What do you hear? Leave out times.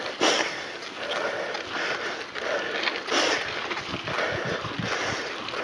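Scott mountain bike ridden over a rough dirt track: a steady rough noise of tyres on dirt and the bike rattling, with about five sharp knocks as it hits bumps.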